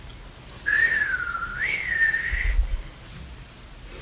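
A single whistled note, just under two seconds long, that wavers: it dips in pitch, then rises and holds before stopping.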